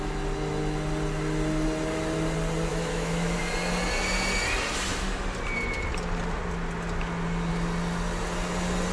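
Daihatsu Copen's 660 cc turbo engine pulling hard under acceleration, its pitch climbing, dropping at an upshift a little past halfway, then climbing again. A high whine from the dog-gear transmission rises with it, and a brief rush of air comes at the shift.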